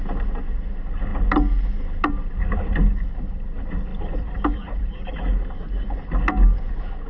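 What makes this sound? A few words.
boat motor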